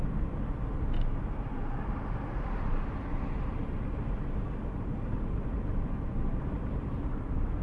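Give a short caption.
Steady road and engine rumble of a car driving at highway speed, heard inside its cabin.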